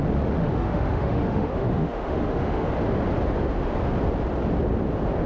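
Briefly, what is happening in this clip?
Wind rushing over a helmet camera's microphone in skydiving freefall.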